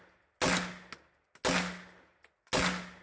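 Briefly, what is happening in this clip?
PTR 9CT, a 9mm MP5-clone, fired semi-auto through a full magazine.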